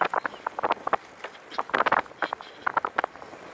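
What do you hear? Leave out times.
Recumbent racing trike rolling over cracked, patched pavement: irregular rattling and knocking clicks from the frame and camera mount, some coming in short clusters.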